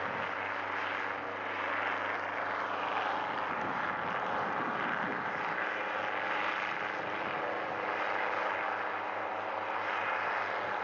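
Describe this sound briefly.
Hughes 300 light helicopter flying low, its four-cylinder Lycoming piston engine and rotor making a steady drone.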